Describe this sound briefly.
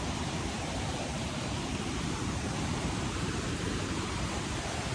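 Waterfall heard close up: a steady rush of falling water.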